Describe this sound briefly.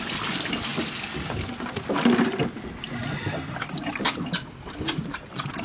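Sea water splashing and lapping against a small boat's hull, with scattered knocks and clicks on board.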